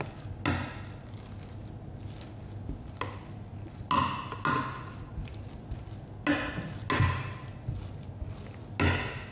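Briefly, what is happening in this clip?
Metal spoon tapping and clinking against a glass baking dish and a plastic mixing bowl as raw ground beef is scooped out and pressed flat. The taps are irregular and sharp, some in quick runs of several.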